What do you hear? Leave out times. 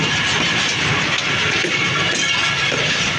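Passenger coaches of a train rolling past close by: a steady loud rumble and rush of wheels on rail, with scattered clicks as the wheels cross rail joints.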